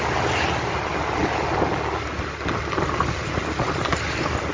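Wind buffeting the microphone of a phone mounted on a moving motorcycle, over the steady low drone of the motorcycle's engine and tyres.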